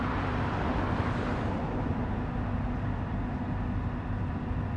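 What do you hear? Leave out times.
Steady city traffic noise.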